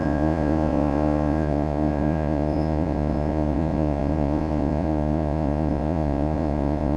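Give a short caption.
John Deere 9500 combine's diesel engine running steadily, a constant low mechanical hum.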